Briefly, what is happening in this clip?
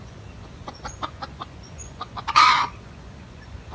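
Decoy junglefowl rooster in a bait trap calling.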